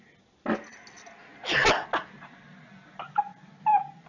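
Short animal calls: a sharp call near the start, a loud harsh burst about a second later, then two brief calls near the end.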